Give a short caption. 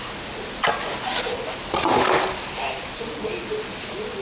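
Cardboard box packaging being handled, with scattered scrapes and knocks.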